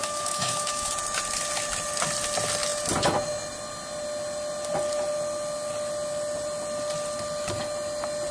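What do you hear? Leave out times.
Homemade hydraulic firewood splitter running with a steady whine from its motor and pump while the ram pushes a log through the splitting blades.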